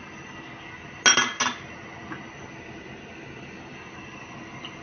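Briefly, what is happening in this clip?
Metal spatula clinking and scraping against a wok while curry is stirred.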